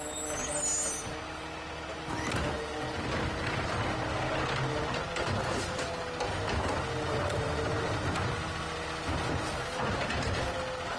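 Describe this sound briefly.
McNeilus automated side-loader garbage trucks at work: a diesel engine running with sharp clanks of the cart being lifted and dumped, and the engine revving up with a rising whine to drive the hydraulics.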